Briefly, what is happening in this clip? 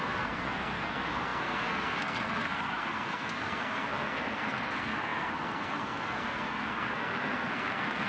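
Boeing 737 airliner on final approach, heard from a distance as a steady rushing jet noise.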